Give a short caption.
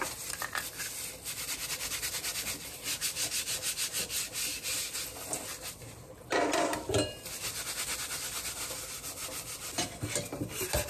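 Hands scrubbing a tumbler and its lid at a kitchen sink: a steady wet rubbing with small clicks.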